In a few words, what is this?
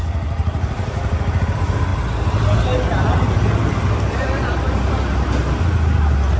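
motorcycle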